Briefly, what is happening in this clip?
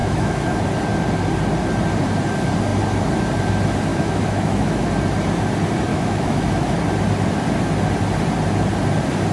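Portable belt conveyors running steadily: a loud, even machine roar with a constant high whine on top.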